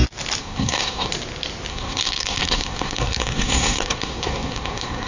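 Crinkling and crackling from something handled by fingers right at the microphone, with scattered sharp ticks and one loud click about three and a half seconds in.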